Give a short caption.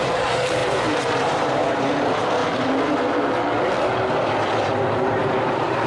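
Several super late model stock cars racing on a short oval track, their V8 engines running loud and steady. The overlapping engine notes rise and fall as the cars work through the turns and down the straight.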